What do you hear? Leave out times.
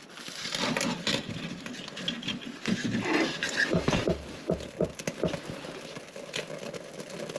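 A ferro rod is scraped hard with a striker in long rasping strokes, throwing sparks into tinder in a small wood stove.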